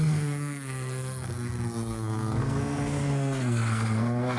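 Rally car engine running hard, its pitch falling over the first second, wavering, then dipping again near the end as the revs change, with a scrub of tyres in the last second.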